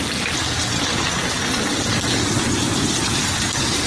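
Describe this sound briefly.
Food sizzling in a grill pan over a portable gas burner: a faint steady hiss with scattered small pops and spits.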